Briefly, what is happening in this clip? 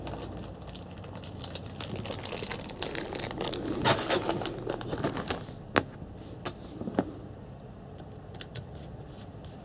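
Handling noises from an RC buggy's gearbox: scattered small clicks and light rattles of plastic and metal parts, with rustling, as the brushed electric motor is unscrewed and pulled out of its mount.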